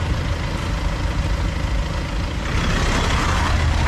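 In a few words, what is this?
car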